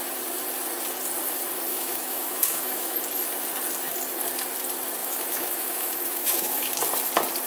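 Sliced garlic sizzling steadily in olive oil in a frying pan, under a steady low hum. A few light taps and clicks, one about two and a half seconds in and a couple near the end as a spatula stirs the pan.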